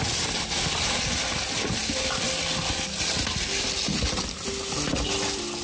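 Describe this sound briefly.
Hands rubbing a wet marinade into a whole duck in a basin: a steady wet squishing and rustling.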